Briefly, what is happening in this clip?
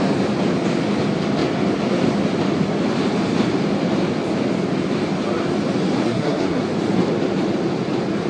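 R32 subway car running steadily on elevated track, heard from inside the car: a constant rumble of wheels on the rails with a few faint ticks.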